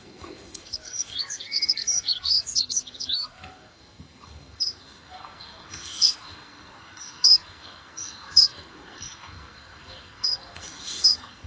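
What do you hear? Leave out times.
Small birds chirping in quick, high twittering bursts, three main bursts with scattered single chirps between.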